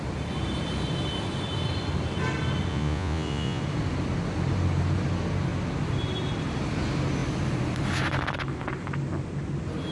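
A steady low rumble, with faint high tones now and then and a brief noisy burst about eight seconds in.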